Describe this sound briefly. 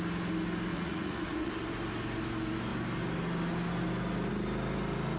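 Supercharged Ford Coyote 5.0 V8 in a 2022 Mustang GT running on a chassis dyno through the stock exhaust.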